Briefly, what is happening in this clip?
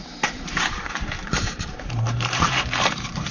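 Close rustling and crinkling of something being handled, with irregular crackles and louder crinkles coming and going.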